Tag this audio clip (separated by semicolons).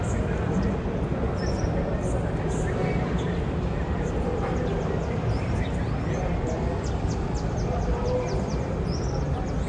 ambient; ambiente; birds; burburinho; buzz; carros; cars; cidade; city; day; dia; field-recording; moto; motorcycle; noise; passaros; rua; ruido; street; traffic